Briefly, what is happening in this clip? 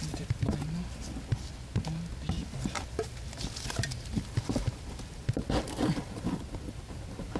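Irregular taps, knocks and tearing of a cardboard carton as holes are cut into it by hand, with a few sharper knocks standing out.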